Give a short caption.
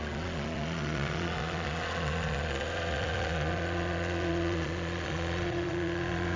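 John Deere 320 skid steer's diesel engine running steadily as the loader carries and lifts a bucket of cob corn.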